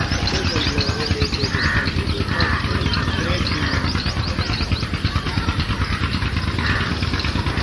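Myna nestlings begging with rapid, thin, high-pitched cheeps, many a second, over a steady low rumble.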